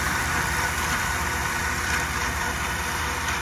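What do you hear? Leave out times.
Kubota tractor's diesel engine running steadily under load while a Kuhn FC 283 GII disc mower-conditioner cuts and conditions Italian ryegrass.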